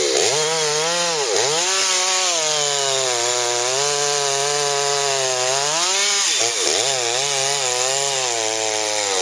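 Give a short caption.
Chainsaw cutting into the trunk of a giant old-growth Sitka spruce, its engine running under load with the pitch wavering up and down.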